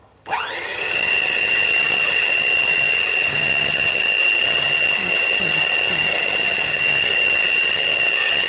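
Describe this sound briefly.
Electric mixer running at one steady speed, whisking set, cooled crème pâtissière until it is smooth again.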